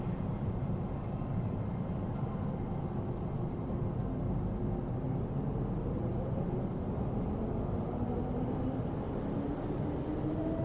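MTR Island Line M-train departing the platform: a steady rumble of the train running out along the rails, with a traction-motor whine rising in pitch from about six and a half seconds in as it accelerates into the tunnel.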